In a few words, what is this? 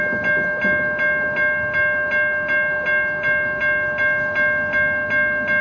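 crossing bell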